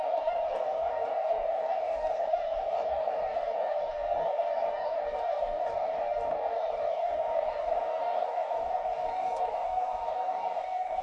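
O gauge model diesel train running on tubular three-rail track: a steady motor-and-wheel hum with a few faint ticks. It grows a little quieter near the end as the train moves away.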